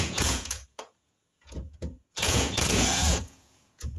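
DeWalt 18V cordless impact driver with a thin quarter-inch socket hammering at a con rod big end nut to undo it, in several bursts, the longest about a second each, with the motor whining under the blows.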